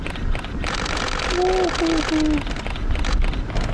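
A constant low rumble with wind noise, a hiss swelling through the first half, and three short shouts from a person in quick succession around the middle.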